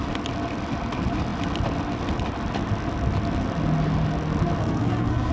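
Wind rushing over the microphone of a camera mounted on a road bike descending at about 30 km/h, mixed with tyre noise on the tarmac. A low steady tone joins about two-thirds of the way through.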